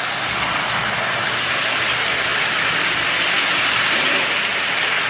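Lionel postwar GG1 model locomotive pulling MTH Rail King Madison passenger cars along the track: a steady whirring rumble of motor and wheels on the rails, growing a little louder as the cars pass close by.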